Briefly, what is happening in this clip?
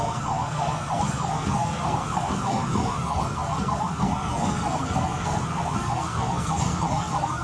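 Police escort vehicle siren in a fast yelp.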